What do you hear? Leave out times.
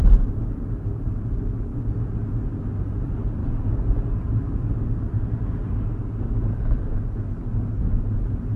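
Steady low road rumble from inside a 2015 Hyundai i20 on the move: engine and tyre noise heard in the cabin, with a few brief knocks along the way.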